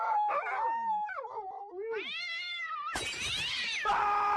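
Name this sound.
cat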